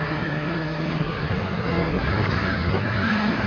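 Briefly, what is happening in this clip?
Snowmobile engine running under way.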